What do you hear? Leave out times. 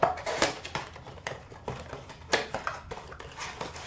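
Trading card packaging being torn open and the cards handled by hand.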